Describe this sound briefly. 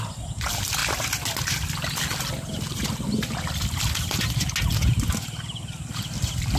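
Sloshing and splashing of feet and hands in shallow muddy water.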